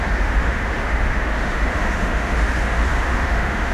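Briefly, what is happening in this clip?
Wind buffeting the microphone with a heavy, uneven low rumble, over a steady hiss of wind and open sea.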